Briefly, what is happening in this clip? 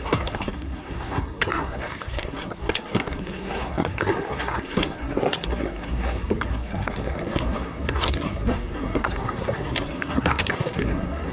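Inflatable packraft being paddled: water splashes and drips from the paddle, with many short knocks and clicks at uneven intervals over a low, steady rumble.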